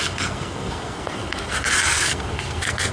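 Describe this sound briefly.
Spruce root cord scraping and rubbing as it is handled: the root is pulled apart along its grain into two strands and worked into the holes of a birch bark container.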